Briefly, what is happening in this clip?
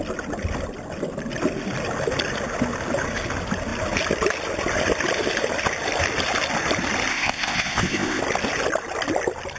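Small river waterfall: a steady, fainter rush of falling water.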